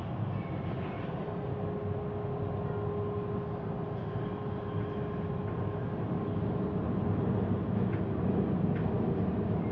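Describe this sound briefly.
Siemens Inspiro MRT train running at speed, heard from inside the carriage.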